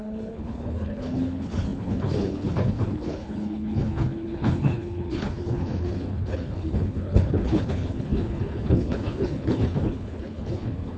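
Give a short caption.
1996 Tube stock train accelerating, heard from inside the car: its Alstom GTO inverters and traction motors give a deep, wavering set of rising tones at low speed. These give way to the rumble and rattle of wheels on rail, with many sharp crackles that the uploader puts down to electrical arcing on the track, which makes the acceleration pause.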